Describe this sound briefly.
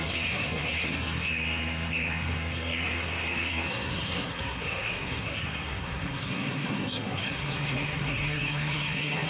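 Spring woodland songbirds chirping and singing throughout.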